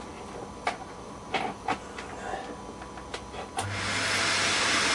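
A few small clicks and knocks of parts being handled on a workbench. About four seconds in, a steady hiss with a low hum starts up and keeps going.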